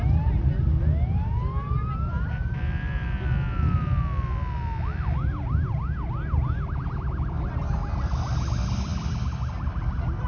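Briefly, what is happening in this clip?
Emergency vehicle sirens cycling through their modes.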